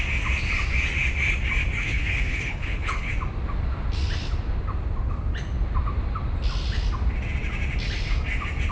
Birdsong, Sony PCM D50 + Soundman OKM II
Taipei City, Taiwan, 13 September